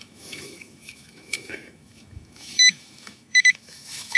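Metal-detecting pinpointer beeping in the dig hole, closing in on a buried coin. There are faint scrapes of soil, then short beeps about three seconds in, two quick ones after, and a longer beep near the end.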